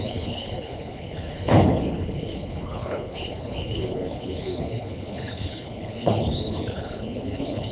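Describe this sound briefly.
Electric RC cars racing on an indoor carpet track, the whine of their motors rising and falling as they speed up and slow down. Three knocks cut through.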